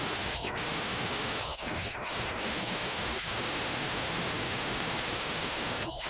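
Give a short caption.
Steady hiss of static, even and unchanging, loudest in the treble, with no traffic or other sounds audible through it.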